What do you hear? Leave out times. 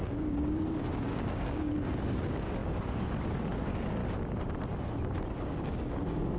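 Off-road race car's engine under hard driving.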